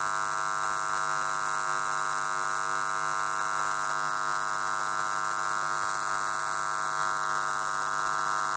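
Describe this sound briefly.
A steady, unchanging buzz with many evenly spaced overtones, played through a phone's FM radio tuned to Radio Trinitas on 93.7 MHz. It is the station's sound problem: a buzz on air in place of programme.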